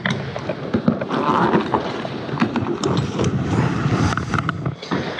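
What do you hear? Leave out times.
Handling noises: rustling and scattered clunks and clicks as tools and bags are moved about on a concrete floor.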